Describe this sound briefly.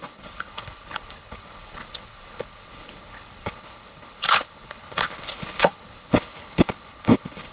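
Plastic clicks and taps from handling a small skincare bottle with a plastic cap.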